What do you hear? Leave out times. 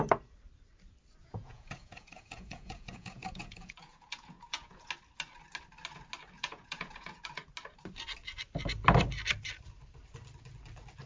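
A wire whisk beating eggs in a ceramic bowl: a fast, steady clatter, broken by a couple of sharp knocks.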